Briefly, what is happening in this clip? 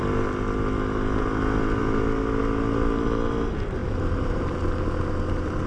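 Hero Xpulse 200 motorcycle's single-cylinder engine running steadily as the bike is ridden.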